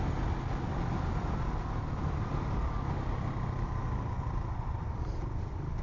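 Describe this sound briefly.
A 150cc single-cylinder motorcycle running at road speed, heard from a handlebar-mounted action camera, with heavy wind rush on the microphone over the steady engine note.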